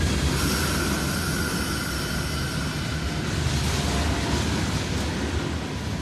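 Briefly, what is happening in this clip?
Train rolling on the rails.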